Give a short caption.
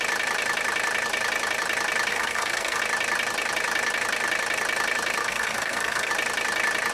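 Mercedes OM617 inline-five diesel idling with its steady, fast clatter.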